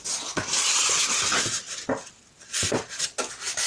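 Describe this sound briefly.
Kraft cardstock sheets being handled, slid and folded on a desk: irregular paper rustles and scrapes with light taps and clicks.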